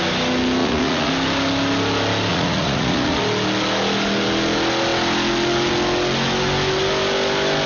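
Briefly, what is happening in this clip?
Chrysler 440 big-block V8 with a four-barrel carburettor running under load on an engine dynamometer during its test run.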